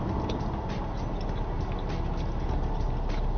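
Steady low rumble of car cabin noise, with a few faint clicks over it.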